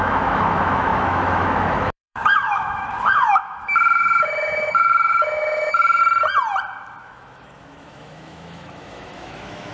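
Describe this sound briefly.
Police car sirens switching between a slow rising wail and a fast yelp, with short steady blaring horn tones in between, over street traffic.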